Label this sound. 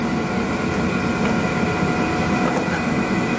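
machine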